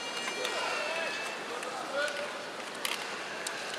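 Female kendo fighters' drawn-out, wavering kiai shouts over the steady hum of a large hall, with a few sharp clacks of bamboo shinai about three seconds in.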